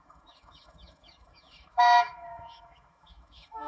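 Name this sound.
train horn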